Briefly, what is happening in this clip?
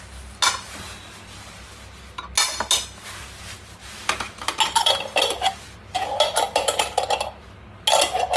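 Metal spoon and kitchen utensils clinking and scraping against dishes and a glass jar.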